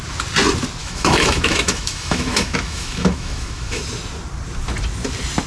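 Knocks and clatters of a thin metal trailer skin panel being pulled free from the wooden frame and handled, a handful of sharp hits with the loudest about a second in.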